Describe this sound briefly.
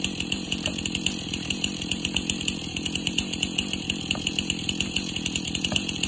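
Chainsaw engine idling steadily.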